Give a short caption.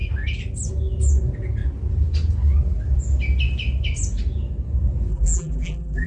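Young olive-backed sunbird calling in short, sharp chirps.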